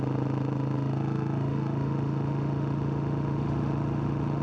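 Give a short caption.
Single-cylinder engine of a 2021 Husqvarna 701 Supermoto running through its Wings aftermarket exhaust at a steady cruise.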